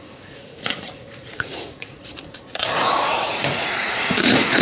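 Printed vinyl wrap film being handled, crinkling sharply two or three times near the end over a steady low hiss. Before that, near silence with a few faint clicks.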